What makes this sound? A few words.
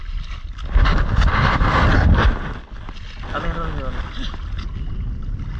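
water splashing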